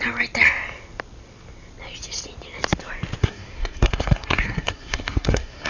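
A brief whispered voice at the start, then a quiet moment, followed by a run of irregular light knocks and clicks that grows busier toward the end.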